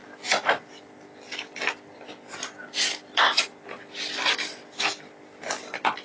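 Paper pages of a children's workbook being flipped and turned by hand: a string of irregular crisp rustles and flaps.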